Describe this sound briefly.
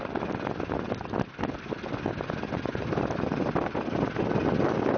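Fishing boat's engine running, mixed with rustling and knocking as a rope-bound lobster pot is handled and emptied on deck.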